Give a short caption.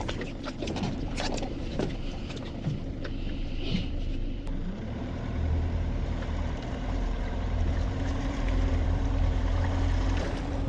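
A 115-horsepower outboard motor running steadily.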